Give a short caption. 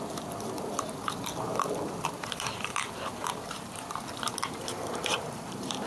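Pit bull puppy gnawing on a dried pig ear.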